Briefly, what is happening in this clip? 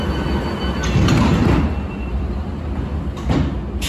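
London Underground S8 Stock train's door-closing warning tone.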